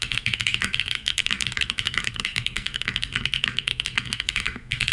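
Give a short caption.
Gasket-mounted gok 7V mechanical keyboard with an FR4 plate, plate foam and lubed, filmed Black Cherry Pie linear switches being typed on. A few separate key presses come first.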